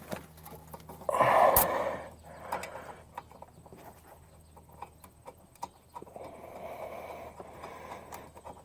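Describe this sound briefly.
Hand-tool work on a diesel engine's EGR tube: a ratchet wrench clicking in quick runs, with scattered knocks of metal parts.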